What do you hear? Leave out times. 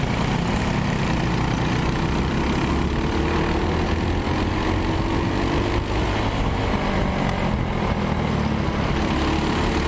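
Racing kart's single-cylinder four-stroke Briggs & Stratton World Formula engine running at race pace, its pitch rising and falling as the throttle opens and closes through the corners.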